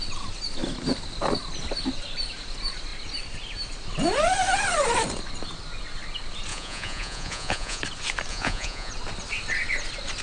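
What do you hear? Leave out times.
A canvas tent flap is handled and fastened, giving scattered clicks and rustles.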